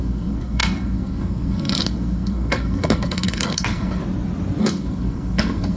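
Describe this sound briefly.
Light, irregular clicks and taps of plastic Play-Doh tools against a wooden tabletop as a wavy-edged plastic cutter wheel is worked through a disc of Play-Doh, over a steady low hum.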